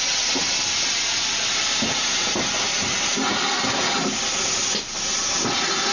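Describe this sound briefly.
Steam locomotive, the GWR 'Earl' class 4-4-0 No. 9017, hissing steam loudly and steadily as it runs in slowly and stands, with a few sharp metallic knocks.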